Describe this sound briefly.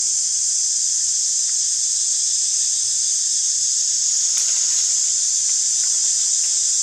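Steady high-pitched drone of an insect chorus, unbroken and even throughout.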